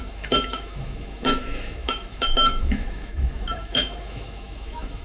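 A metal spoon clinking against glassware: several sharp, uneven clinks, each ringing briefly, the last about three and a half seconds in.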